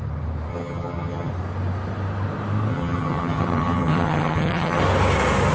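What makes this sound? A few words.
car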